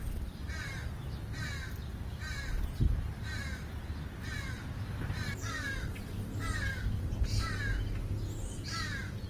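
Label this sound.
crow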